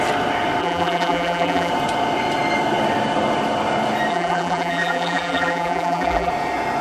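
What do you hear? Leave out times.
An electric commuter train standing at a station platform.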